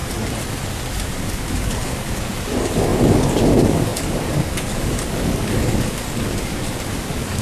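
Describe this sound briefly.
Steady rain falling.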